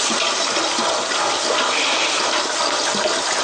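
Fuel running from a drum through a hose into a plastic jerry can: a steady gushing, splashing fill with a few faint clicks.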